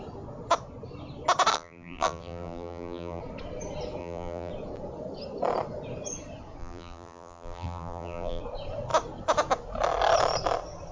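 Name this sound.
wood hoopoe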